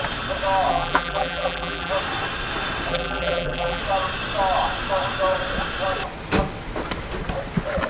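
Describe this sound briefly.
Busy kitchen sounds.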